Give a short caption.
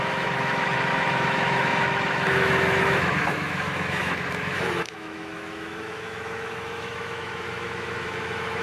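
Service truck's engine running a truck-mounted hydraulic crane that is hoisting an elk carcass.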